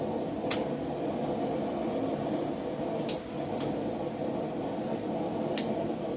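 Hand hammer striking a red-hot steel bar on an anvil: four scattered blows, two of them close together in the middle, as the bar is forged into an L bracket. A steady low rumble of background noise runs underneath.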